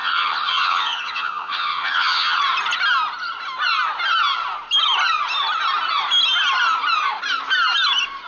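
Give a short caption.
Flock of seagulls calling, many overlapping cries at once, without a break.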